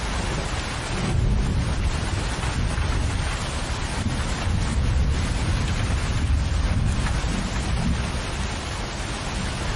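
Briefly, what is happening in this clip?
Heavy rain drumming on a motor grader's cab roof and windshield, heard from inside the closed cab, as a steady loud hiss. Deep rolling rumbles of thunder swell and fade several times beneath it.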